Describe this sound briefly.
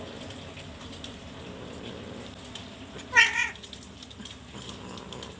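Domestic cats mating.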